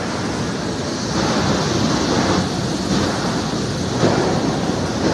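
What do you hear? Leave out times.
Air-bubble vegetable washing machine running: water churning and bubbling hard in its stainless-steel tank under spray nozzles, a steady rushing noise that swells and eases.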